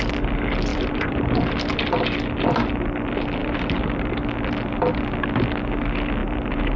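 A person eating macaroni and cheese: quiet chewing with a few soft clicks of a metal fork against a ceramic bowl, the sharpest about two and a half seconds in. A faint steady hum lies underneath.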